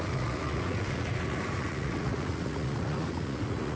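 A vehicle's engine humming steadily while water rushes and churns around it on a flooded road.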